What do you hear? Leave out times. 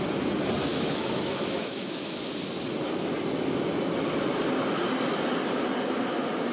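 Ezh3 (Em-508T) metro train running into an underground station and slowing along the platform: steady wheel and running noise, with a whine that falls in pitch as the train slows.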